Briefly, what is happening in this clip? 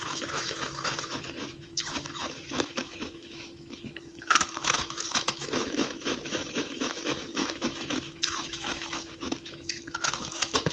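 Close-miked biting and chewing of compacted shaved ice: runs of rapid, sharp crunches broken by short pauses, played back at double speed. A faint steady hum sits underneath.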